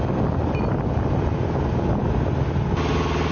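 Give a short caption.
Engine of a weapons-loading lift truck running steadily at idle.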